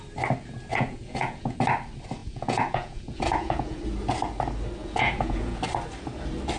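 Kitchen knife slicing a red onion on a wooden chopping board: a sharp knock of the blade on the board with each cut, about two a second and unevenly spaced.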